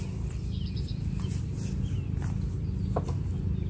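Honeybee colony buzzing, a low steady hum from an open hive packed with bees, as a frame is lowered back into the box; a light knock about three seconds in.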